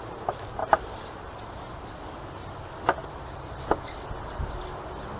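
A fuel injector being twisted and pulled out of a tight fuel rail by hand, giving a handful of faint, sharp clicks at irregular intervals.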